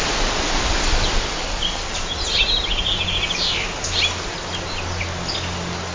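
Outdoor ambience: a small bird chirping a few times, with a quick trill about two seconds in, over a low steady hum. The first second and a half holds a broad rustling noise.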